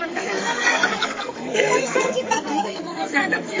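Several people talking over one another close by: overlapping conversational chatter with no single clear speaker.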